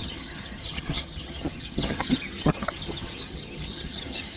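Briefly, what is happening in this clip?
Small birds chirping, with a few sharp clicks and knocks scattered through.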